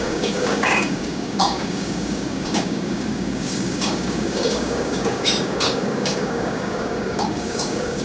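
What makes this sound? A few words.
dishes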